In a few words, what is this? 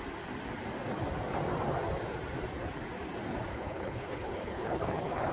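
wind and surf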